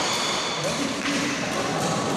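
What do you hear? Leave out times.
Badminton doubles play: sharp racket hits on the shuttlecock at irregular intervals and players' footsteps on the court, echoing in a large hall, over steady chatter and calls from spectators.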